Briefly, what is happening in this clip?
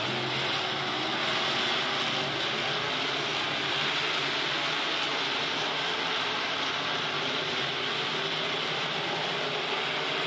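A field of IMCA modified dirt-track race cars running at speed, their V8 engines blending into one steady, loud engine noise.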